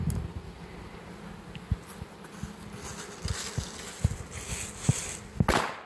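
Mobster M95 firecracker: its lit fuse fizzes and sputters for a couple of seconds, then the cracker goes off with a single sharp bang near the end.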